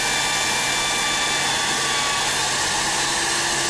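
Electric drill clamped in a vise, running steadily with a polishing wheel on its chuck, buffing a scratched watch case back. An even motor whine with a few faint steady tones.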